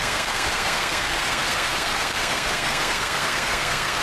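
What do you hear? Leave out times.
Steady monsoon rain falling on open marsh water.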